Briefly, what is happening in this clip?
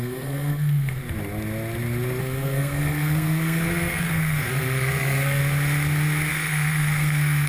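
Car engine accelerating hard from a standing start.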